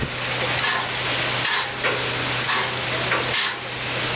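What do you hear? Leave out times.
Battle of Britain class steam locomotive standing in steam.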